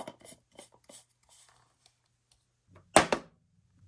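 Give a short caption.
Handling of a stainless-steel food jar and its plastic lid.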